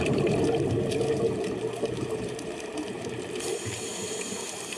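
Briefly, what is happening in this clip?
Scuba breathing heard underwater through the camera: a short hiss from the regulator on each inhale.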